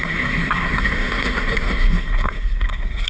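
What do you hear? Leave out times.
A Jeep's engine revving up and down again and again as it crawls over rocks at low speed, with sharp knocks and scrapes from the tyres and underside on rock throughout.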